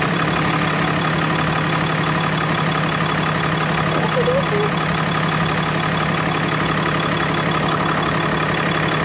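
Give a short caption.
Cummins 6.7-litre straight-six turbo diesel idling steadily.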